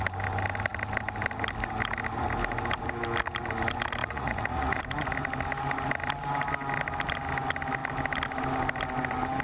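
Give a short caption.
Racing vehicle's engine running hard, heard from on board.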